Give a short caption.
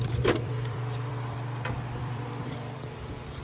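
A storm door's latch and frame clicking and knocking as it is opened.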